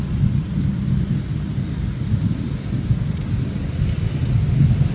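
Forest ambience: a short high chirp repeating about once a second, over a steady low rumble.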